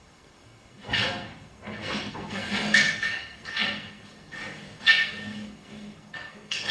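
A chain hoist being pulled hand over hand to lift a small-block Chevy engine block. Its chain clatters and clinks in repeated strokes, starting about a second in, roughly one stroke a second, over a steady low hum.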